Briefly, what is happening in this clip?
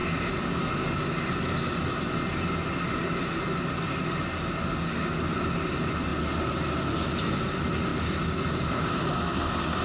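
Running noise of an N700-series Shinkansen car heard inside the door vestibule: a steady rumble of wheels and running gear with a steady high whine over it.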